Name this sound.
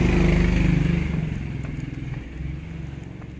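motorcycle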